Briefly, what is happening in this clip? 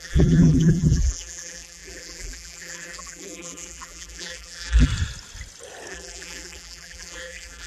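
Water trickling steadily over stones into a small garden pond. A few dull low thumps break in.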